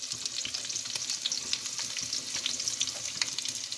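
Chopped onion and green chillies sizzling in hot oil in a steel kadai: a steady frying hiss with many small crackling pops.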